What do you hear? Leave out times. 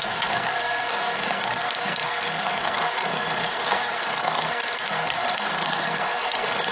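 Small Torx screwdriver backing out the screws of a laptop's bottom case.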